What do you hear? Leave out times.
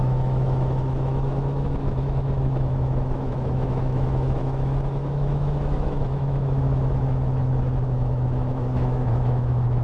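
Motorcycle engine running at a steady cruise.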